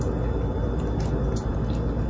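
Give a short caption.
Three Yorkshire terriers eating from a shared bowl: faint chewing and lapping with many small scattered clicks, over a low steady hum.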